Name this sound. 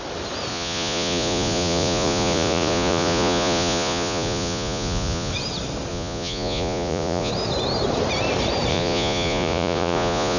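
ocean waves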